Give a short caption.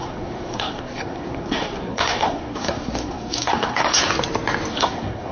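Metal measuring spoons on a ring clinking and rattling in short scattered bursts while spices are measured out, with light taps of a spoon in a small blender jar.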